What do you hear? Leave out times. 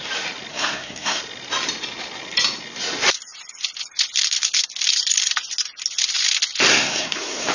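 Drilled timber blocks being handled and pushed onto threaded steel rods: a busy run of clicks, knocks, scrapes and light metallic clinks, in two main spells with sparser clicks after.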